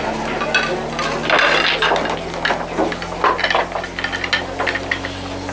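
Scattered light clinks and knocks of background clatter, such as dishes and cutlery, over a low steady hum.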